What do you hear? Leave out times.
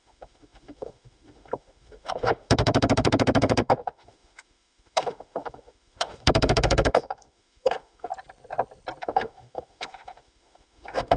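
Metalworking with hand tools at a steel bench vise.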